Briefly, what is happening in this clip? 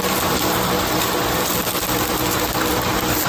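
Steady patter of rain, with a faint steady hum underneath and a few light ticks.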